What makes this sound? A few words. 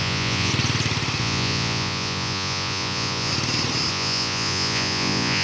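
engine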